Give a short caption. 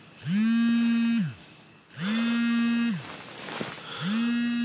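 Mobile phone vibrating with an incoming call.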